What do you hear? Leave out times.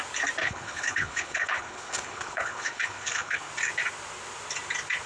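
A glass being washed by hand at a sink.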